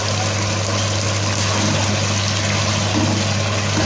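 Mutton gravy simmering and sizzling in a wok on a gas stove after oil has been added, a steady bubbling hiss over a constant low hum. A wooden spoon begins stirring in the pan near the end.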